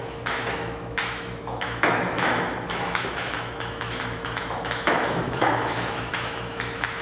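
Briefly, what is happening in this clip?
Table tennis balls bouncing on a table tennis table: many sharp, irregular clicks, over a faint steady hum.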